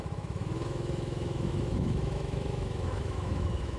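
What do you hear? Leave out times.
Small motor scooter's engine running while it rides along.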